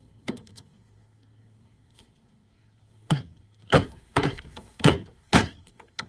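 Sharp knocks on a hollow plastic folding tabletop: one, then a quick run of about eight, roughly two a second. They come from a knife-sharpening steel striking the table as it prods and lifts the writhing cut body of a common water snake.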